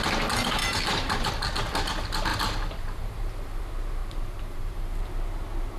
Eckernförder Str., Kiel, Deutschland - Level crossing
Level crossing at night with a crossing train: warning bells and lowering gates, train passes by, gates open, sporadic traffic on the street, flag poles clattering in the wind, some collected rain drops falling on the leaves of a tree. Binaural recording, Zoom F4 recorder, Soundman OKM II Klassik microphone